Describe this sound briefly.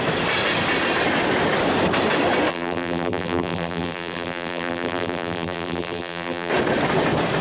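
Freight train's covered hopper cars rolling past at close range, steel wheels clacking over the rail joints.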